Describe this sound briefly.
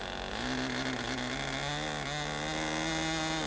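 Model airplane engines buzzing.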